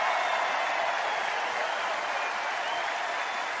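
A large crowd applauding, a dense steady clapping that eases off slowly; a man's voice starts speaking over it at the very end.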